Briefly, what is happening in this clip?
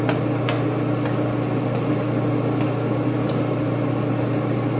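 Steady motor hum of a kitchen vent fan running, with a few light clicks of a utensil against the pan as the gravy is stirred.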